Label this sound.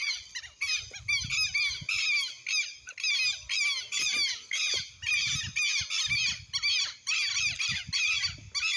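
bird flock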